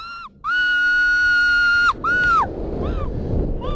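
A young woman screaming during a rope jump: a short shriek, then one long high scream held about a second and a half, another short shriek, and fainter cries near the end, over wind rushing on the microphone.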